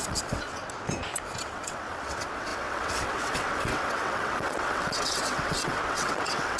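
Scattered metallic clicks and clinks of spanners and nuts on steel studs as cylinder-head studs are screwed into an aluminium engine block, over a steady background hiss.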